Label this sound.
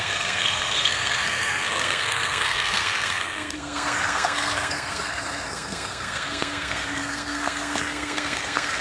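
toy motor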